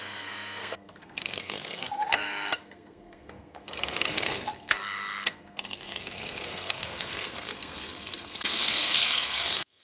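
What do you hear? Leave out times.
Märklin 3021 (V200) H0 model locomotive's motor running on test leads, with a high whir that speeds up and slows down several times.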